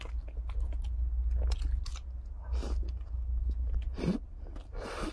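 Close-miked mouth sounds: wet chewing clicks from eating soft bread, then two or three louder sips and slurps from a drink in a glass mug, with swallowing, in the second half. A steady low hum runs underneath.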